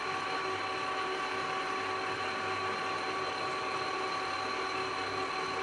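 Mazak 18 x 60 gap bed lathe running under power: a steady mechanical hum with a whine from the headstock gearing. Right at the end the pitch starts to drop as it begins to spin down.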